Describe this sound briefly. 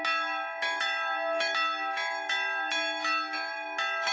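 Two bronze church bells cast in 1913 by Schilling & Söhne of Apolda, tuned to e'' and g-sharp'', swinging and ringing together.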